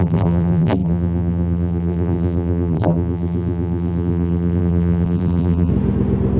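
Ford F-150 pickup idling steadily through its Flowmaster aftermarket exhaust, a deep, tough-sounding rumble. Two sharp clacks come about half a second in and about two and a half seconds in as the tailgate step is folded away and the tailgate is shut.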